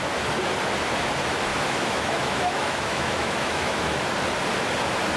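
A steady, even rushing hiss with no pitch and no separate events, holding one level throughout.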